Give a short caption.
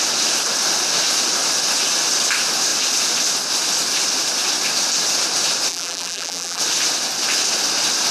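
Heavy tropical downpour: rain hammering onto paving and puddles, a dense, steady hiss that never lets up.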